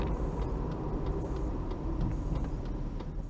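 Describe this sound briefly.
Car driving on a sealed country road, heard from inside the cabin: steady engine and tyre rumble with road hiss.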